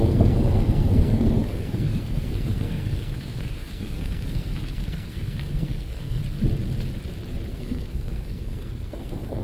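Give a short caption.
Thunder rumbling under steady rain.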